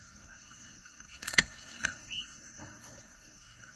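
Night insects: a steady high-pitched cricket-like drone with a short rising chirp repeating every second or two. A single sharp click about one and a half seconds in.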